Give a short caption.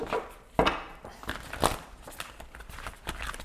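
Cards being handled on a table: irregular knocks and short rustling swishes.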